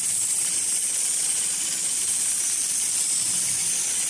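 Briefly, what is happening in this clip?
HighTex MLK500-2516 heavy-duty CNC sewing machine running an automatic stitch pattern on ratchet-strap webbing.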